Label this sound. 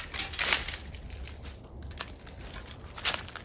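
dry vines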